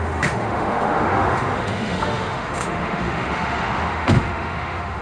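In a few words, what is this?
traffic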